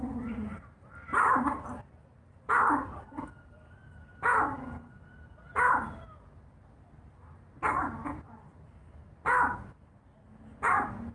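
A dog barking in single barks, about seven of them, one every second and a half or so.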